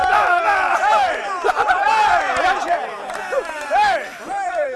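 A group of men shouting and cheering at once, many excited voices overlapping without a break, celebrating a home run.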